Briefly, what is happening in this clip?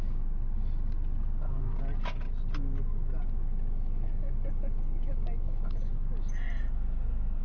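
Steady low rumble inside a car's cabin, with scattered light clicks and rattles.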